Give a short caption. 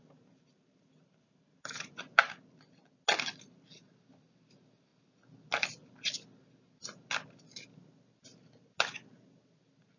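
A deck of oracle cards being shuffled by hand, overhand.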